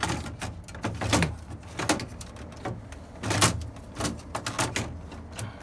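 Thick foam sealing panel being cut and worked by hand with a knife: a dozen or so irregular squeaky rubbing and scraping strokes, the loudest a little past halfway.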